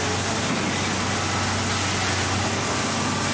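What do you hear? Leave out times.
Large diesel engine of a Komatsu PC1250 demolition excavator running steadily with a deep, constant note, with a steady hiss above it.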